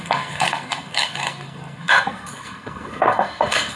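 Soft dough being kneaded by hand in a plastic bowl and then on a wooden board: a string of short, uneven squelches and knocks, the sharpest near the end.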